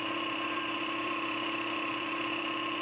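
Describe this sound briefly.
Campbell Hausfeld 60-gallon twin-piston air compressor with an electric motor, running steadily with an unchanging pitch. It is pumping up its tank late in a fill from empty, with the tank at high pressure and still short of its 135 psi shutoff.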